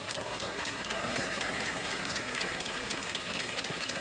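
Stuart Williamson model vertical steam engine running steadily on steam, with a light, quick, regular ticking from the eccentric rod working on its eccentric sheave.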